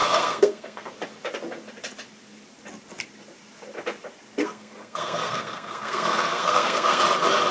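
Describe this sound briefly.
Model railway train running: a steady electric motor whine with the wagons' wheels rattling and clicking along the track.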